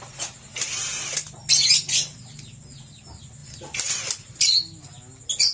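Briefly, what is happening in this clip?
Cordless impact driver spinning the clutch spring bolts on a Honda CB150R's clutch.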